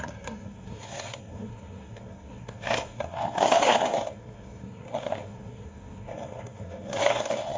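Battery-powered red toy rabbit with a light-up dome, its motor and plastic parts whirring and rattling in a few bursts, mixed with handling noise.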